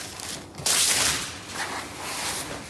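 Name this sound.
fabric rustling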